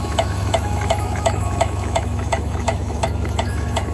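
Small Worthington-type steam pump running, giving a steady click about three times a second as it feeds water to a model boiler, over a low steady hum.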